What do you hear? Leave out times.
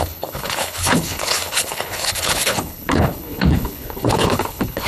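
Hand carving of cedar with a knife: a series of short, sharp cutting clicks.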